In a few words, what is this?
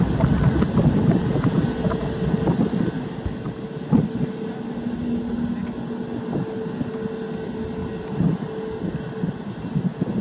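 jet engine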